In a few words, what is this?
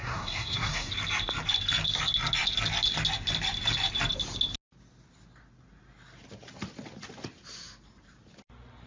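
dog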